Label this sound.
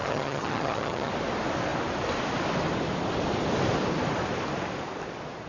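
ocean waves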